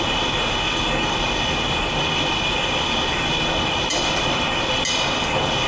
Berlin, Ohlauer Str., laundry, 1st floor, ambience
(Sony PCM D50)